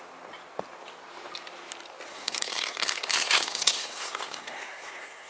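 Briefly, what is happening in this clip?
Plastic snack wrapper crinkling as it is handled.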